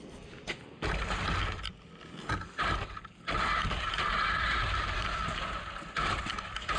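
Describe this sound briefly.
Electric RC buggy's motor and drivetrain whining as it drives, the throttle going on and off so the whine starts and stops repeatedly, with its tyres rolling over pavement and a concrete floor.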